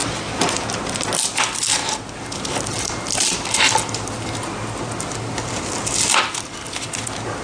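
Miniature knife clicking and scraping against a small wooden cutting board as small cloves are trimmed and their dry papery skins peeled off. The clicks come irregularly, the sharpest about two-thirds of the way in, and the sound thins out near the end.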